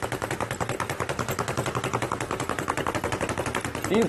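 Leather speed bag being punched and rebounding off its platform in a fast, even rattle of about ten knocks a second, heard faintly.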